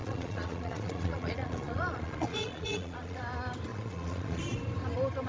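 Street traffic heard from inside an open rickshaw: a steady low rumble of road and motor noise, with a vehicle horn tooting twice about two seconds in and once more near the end.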